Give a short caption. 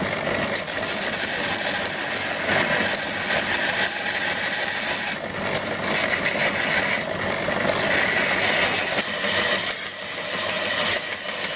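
Small bench belt linisher running.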